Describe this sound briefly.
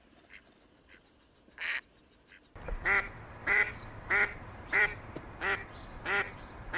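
Mallard quacking.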